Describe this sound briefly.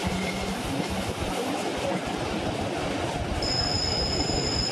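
Bernina Railway train running, heard from a coach window: continuous rumble of wheels on rail.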